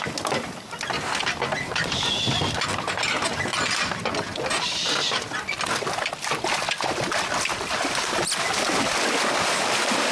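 Horse-drawn cart on the move: hooves and the wagon's knocking and rattling, with a few short high squeaks in the first half. A steady rush of noise builds from about two-thirds of the way through.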